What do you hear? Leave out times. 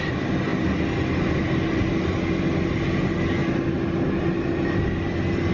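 Mitsubishi Fighter truck's turbocharged diesel engine running under way, heard from inside the cab: a steady drone with a thin, high turbo whistle that drifts up and down with the throttle.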